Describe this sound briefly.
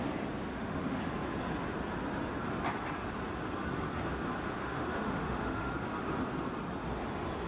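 New York City Subway R62A train pulling into an underground station and slowing, its wheels and running gear making a loud, steady noise on the rails as the cars pass.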